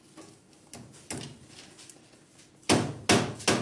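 Three sharp knocks about 0.4 s apart near the end, like hammer blows, from work on a broom head being bound on a broom-winding machine, after a few faint clicks.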